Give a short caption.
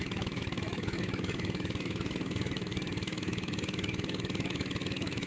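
A small engine running steadily at an even speed, a constant hum with a rapid regular pulse that does not change.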